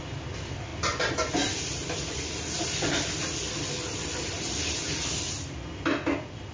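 Dishes clattering in a kitchen sink, then the tap running with a steady hiss for about four seconds, and another clatter of dishes near the end, over a steady low hum.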